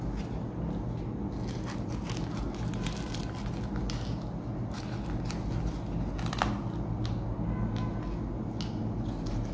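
Nylon Swiss Army knife pouch being handled: scratchy rustling of the fabric and rasps of its hook-and-loop flap being pulled open and pressed shut, with one sharp click a little past halfway.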